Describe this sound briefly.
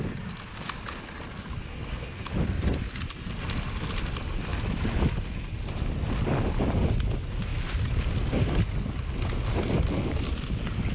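Wind buffeting the microphone over the tyres of a Mondraker Level R electric mountain bike rolling fast down a dirt trail. Short knocks and rattles from the bike over bumps come through the steady rumble, which swells and eases with speed.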